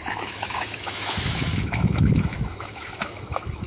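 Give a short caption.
A dog moving about in water, sloshing and splashing.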